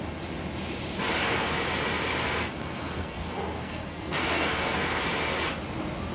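Steady running noise of a factory floor, broken twice by a loud hissing burst about a second and a half long.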